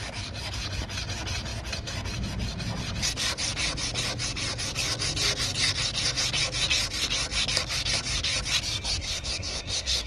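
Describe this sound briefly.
Sandpaper rubbed by hand in quick back-and-forth strokes over the bare metal handles of a pair of pliers.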